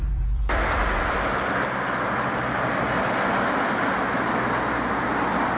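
A deep rumble from the logo intro stops abruptly under a second in. It gives way to a steady hiss of street traffic on a wet road.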